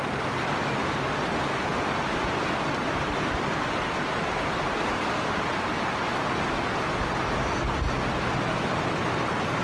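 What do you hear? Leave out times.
Mountain creek water rushing steadily.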